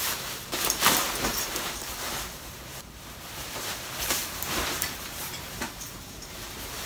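Nylon puffer jacket rustling and swishing as it is pulled on over a hoodie and straightened, in several uneven swishes, the strongest about half a second in.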